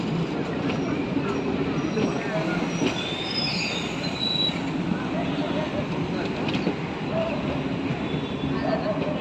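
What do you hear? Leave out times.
Passenger coaches of an Indian Railways express train running past close by as it arrives at a station. Their wheels on the rails give a continuous rumble.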